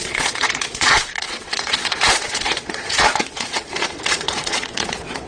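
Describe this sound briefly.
A foil trading-card pack wrapper being torn open and crinkled by hand, a run of irregular crackles with a few sharper tearing rips.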